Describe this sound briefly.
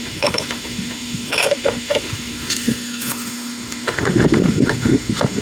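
Metal spark plug wrench being handled.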